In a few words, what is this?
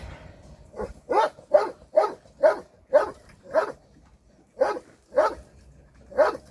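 dog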